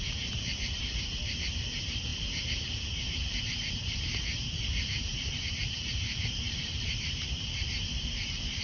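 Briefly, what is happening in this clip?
Crickets chirping in a steady, unbroken night chorus.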